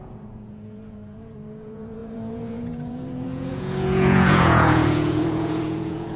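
A Ford Mustang coupe driving past at speed: its steady engine note, with tyre and wind noise, swells to a peak about four and a half seconds in, then fades as it goes by.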